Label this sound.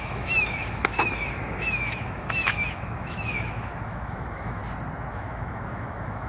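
bird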